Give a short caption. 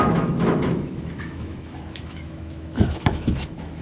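Knocks, scrapes and cardboard rustling as someone climbs out of a rusty steel dumpster using a metal folding step stool.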